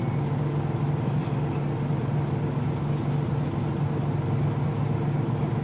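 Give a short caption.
Nissan Diesel KL-UA452MAN city bus's diesel engine heard from on board, running at one steady speed throughout, as at idle while stationary.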